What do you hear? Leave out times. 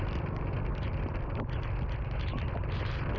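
A car driving in the rain: a steady low rumble of road and wind noise, with the hiss of tyres on the wet road and many small ticks of rain throughout.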